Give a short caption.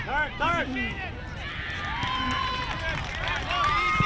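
Shouts and calls from players and spectators across a soccer field, too far off to make out as words, with a few sharp knocks.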